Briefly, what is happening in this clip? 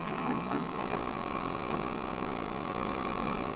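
Caterpillar 424B2 backhoe loader's diesel engine running steadily, pitching up under load as the backhoe arm digs.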